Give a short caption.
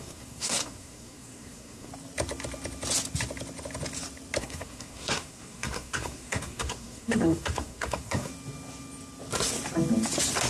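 Keys of a backlit computer keyboard being pressed in irregular clicks and short runs, under a faint steady low tone, with a thin higher tone that comes and goes.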